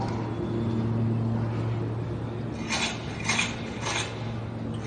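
Steady low drone of an Airbus A330-300 airliner's jet engines on final approach. Four short clinks sound over it between about three and five seconds in.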